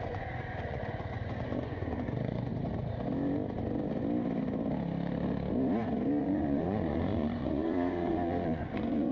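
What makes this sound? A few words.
motorcycle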